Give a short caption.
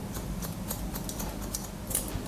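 Scissors snipping through hair in short, irregular clicks, over a steady low hum.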